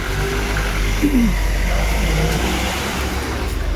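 A motor vehicle passing on the street: a low engine rumble and road noise that swell in the middle and ease off near the end.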